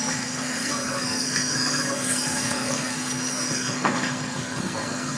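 Wooden straightedge scraping across wet cement mortar as the stove base is levelled, a steady soft scraping, with a low steady hum underneath.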